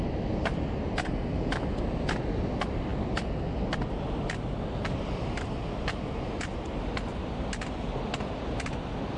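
Footsteps on a cobbled stone path at a steady walking pace, sharp clicks about two a second, over a steady low rush of wind and surf.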